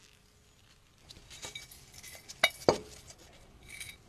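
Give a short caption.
Work on an antique teapot: rubbing and scraping.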